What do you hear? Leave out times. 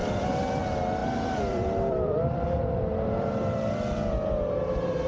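Brushless motors and propellers of a 5-inch FPV quadcopter whining in flight, heard from a camera mounted on the quad: several close tones that waver up and down with the throttle over a steady rush of prop wash.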